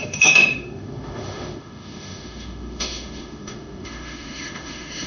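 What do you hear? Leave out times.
Stainless steel saucepan and metal utensils clanking on a gas stove.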